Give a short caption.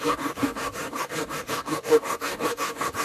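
A handsaw cutting through a wooden beam with fast, steady back-and-forth strokes.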